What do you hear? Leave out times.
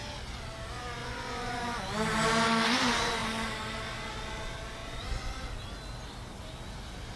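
SG-906 quadcopter's brushless motors and propellers buzzing as the drone flies low past overhead.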